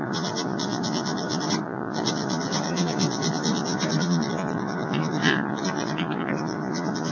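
AnB Eagle drawing pencil shading on paper in quick, closely repeated strokes, a faint steady scratching.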